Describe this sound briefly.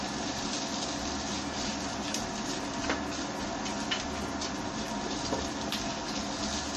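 Spice paste frying in oil in a pan, a steady sizzle, while a silicone spatula stirs and scrapes it, with a few light clicks of the spatula against the pan.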